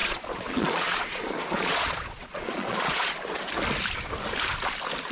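Footsteps walking at an even pace, about one step a second.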